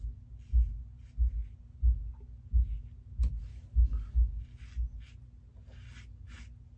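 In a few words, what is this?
safety razor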